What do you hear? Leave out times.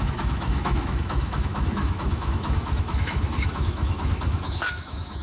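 Three-wheeled công nông dump truck's diesel engine idling with a steady low chugging.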